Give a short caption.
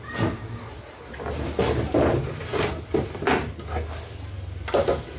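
Wooden knocks and scrapes as plywood panels of a speaker cabinet are handled and set against the box: about six separate knocks.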